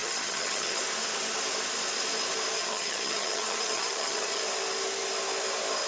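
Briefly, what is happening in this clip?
De Havilland Canada DHC-6 Twin Otter's twin Pratt & Whitney PT6A turboprop engines running at low power while the seaplane taxis on the water, heard from inside the aircraft.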